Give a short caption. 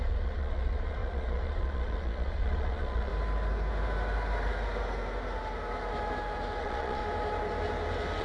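Diesel locomotive running light as it approaches.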